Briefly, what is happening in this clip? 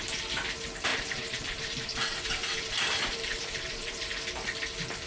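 Tofu frying in hot oil in a wok: a steady sizzle with crackles all through.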